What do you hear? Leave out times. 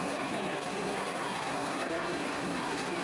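Belarus MTZ 1221 tractor's diesel engine running loud and steady as it works with a Monosem NG3+ vacuum corn planter.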